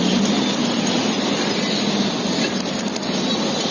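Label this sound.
traffic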